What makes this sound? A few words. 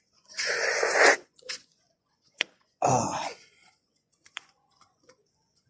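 breath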